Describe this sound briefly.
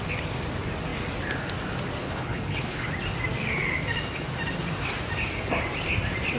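Outdoor ambience.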